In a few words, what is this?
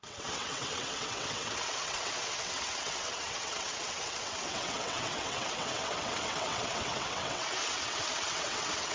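stream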